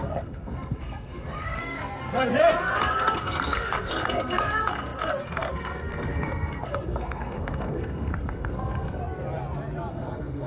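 Sideline spectators and players at a youth football game yelling and cheering during a play. The voices swell about one and a half seconds in and are loudest over the next few seconds, with a rapid rattling noise under them, then drop back to a lower murmur as the play ends.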